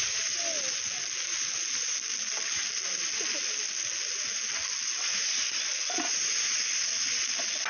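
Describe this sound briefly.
Raw ram ribs sizzling on a hot perforated steel grill plate over a charcoal stove: a steady, high hiss, broken by a few sharp clicks.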